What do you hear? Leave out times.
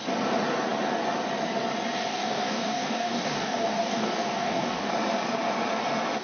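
Homemade LPG-fired turbine jet engine built from a vacuum cleaner motor, running with a steady whine over the rush of burning gas.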